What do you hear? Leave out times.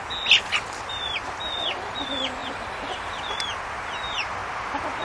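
Young chickens peeping.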